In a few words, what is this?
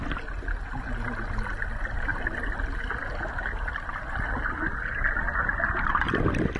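water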